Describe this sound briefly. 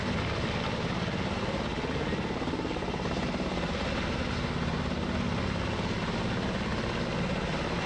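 UH-60 Black Hawk helicopter hovering low, its main rotor beating rapidly and evenly over the steady rush of its twin turboshaft engines.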